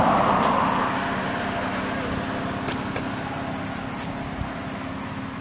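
A motor vehicle passing by: a rush of engine and road noise that is loudest at the start and fades away over the next few seconds.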